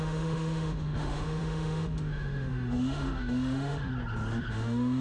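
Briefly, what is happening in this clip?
Nissan Skyline R33 drift car's engine revving up and down over and over as it is thrown through a drift, with tyres squealing.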